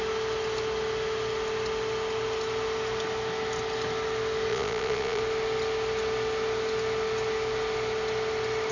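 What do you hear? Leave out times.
A steady hum with one strong even tone, under a few light clicks and knocks of wooden-handled tools against a bubble-waffle iron.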